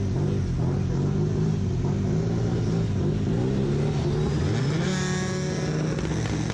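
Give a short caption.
Drag-race car engines running loud and steady at the staging lanes.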